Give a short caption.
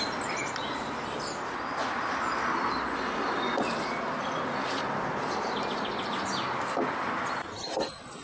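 A large cleaver-style knife chops through cucumber and tomato onto a wooden cutting board, each cut ending in a sharp knock. The chops come in short runs.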